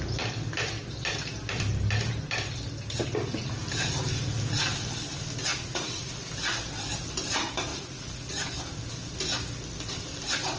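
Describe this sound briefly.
Chopped garlic and onion sizzling in hot oil in a wok, with a metal spatula scraping and stirring against the pan in frequent short strokes.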